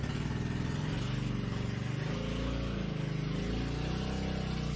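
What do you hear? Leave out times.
Outrigger boat's engine running loud, throbbing in quick pulses.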